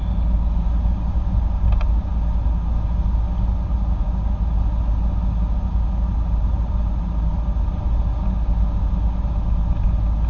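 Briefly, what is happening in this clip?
Car driving on the open road, heard from inside the cabin: a steady low rumble of tyre and engine noise, with a few faint ticks.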